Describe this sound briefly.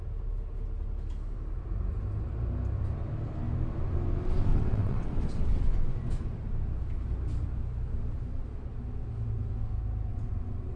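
Isuzu Erga city bus's diesel engine and running noise heard inside the cabin.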